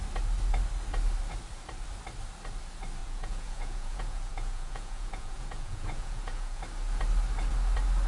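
A car's turn signal ticking at an even pace while signalling a left turn, over the low rumble of the car slowing to a stop.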